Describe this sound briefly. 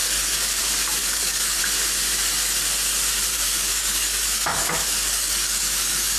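Strips of pepper, onion and mushroom sizzling in a hot wok with a steady hiss.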